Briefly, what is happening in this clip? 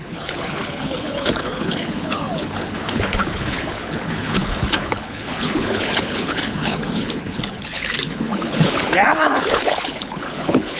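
A 212cc single-cylinder engine running a motorized kayak under way, with water rushing past the hull.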